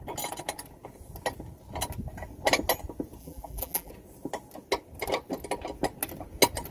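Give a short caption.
Irregular small metallic clicks and clinks as an 8mm bolt with lock washer and flat washer is fitted by hand through a metal running-board mounting bracket into a clip-on nut on the pinch weld and turned finger tight.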